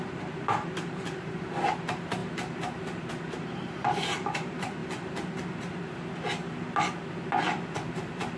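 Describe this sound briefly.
Kitchen knife chopping and mincing garlic on a plastic cutting board: irregular taps of the blade against the board, some sharper and louder than the rest, over a steady low hum.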